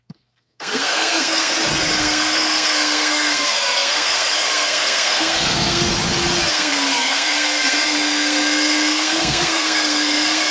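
Magnetic drill's motor running a 9/16-inch annular cutter through steel plate. It is a steady whine that starts about half a second in, with slight dips in pitch now and then as the cutter loads up.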